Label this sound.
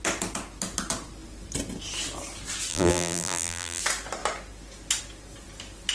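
eggs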